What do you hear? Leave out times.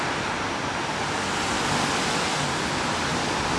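Ganz three-section articulated tram rolling past, a steady rumble and hiss of its wheels running on the rails.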